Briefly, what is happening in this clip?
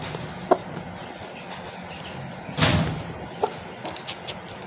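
Aseel chickens dust-bathing in dry soil: scratchy rustling of feathers and dirt.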